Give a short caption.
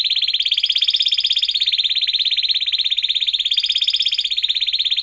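Domestic canary singing one long, unbroken rapid trill.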